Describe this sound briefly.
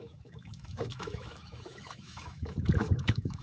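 Water lapping against a small fishing boat's hull, with irregular low knocks and bumps on the boat.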